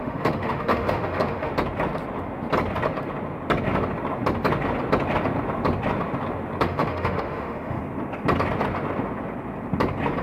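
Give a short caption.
Fireworks and firecrackers going off all around at once.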